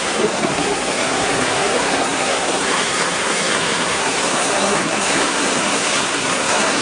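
Small sea waves breaking and washing in over sand: a steady rush of surf.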